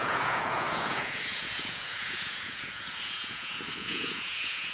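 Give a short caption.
Small twin-engine business jet's turbofans running as it rolls on the runway.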